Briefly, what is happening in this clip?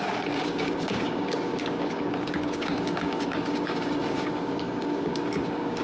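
Silicone spatula stirring cobbler batter in a metal mixing bowl: a quick, continuous run of small scrapes and clicks against the bowl as the lumps are worked out, over a steady low hum.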